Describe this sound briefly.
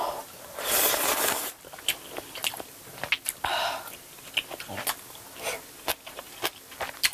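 Close-miked eating of ramen noodles and sausage stew: several loud slurps between long stretches of wet chewing with many small clicks, and chopsticks scraping and tapping on the pot and bowl.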